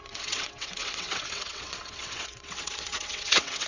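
Clear plastic bag crinkling as it is handled and opened by hand, with a sharper crackle about three and a half seconds in.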